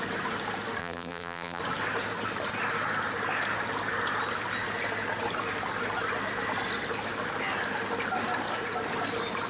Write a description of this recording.
Recorded on a little bridge over a tiny stream in a small copse on the way down to Warbarrow beach. Sony M10